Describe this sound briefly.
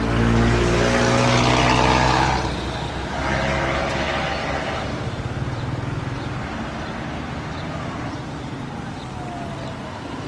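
Road traffic passing.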